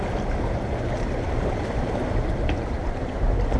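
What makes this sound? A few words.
wind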